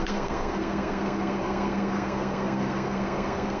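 Steady low mechanical hum with a faint even hiss, the sound of a running machine in a small room, with a few faint clicks in the first half-second.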